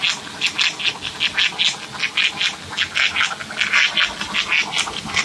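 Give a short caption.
Scotch tape printing machine running.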